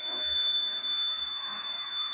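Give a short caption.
Piezo buzzer wired to a PIR motion sensor sounding a steady high-pitched tone as the sensor detects movement.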